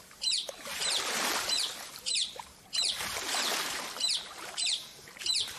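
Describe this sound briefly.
Paddle strokes in the water from a stand-up paddle board.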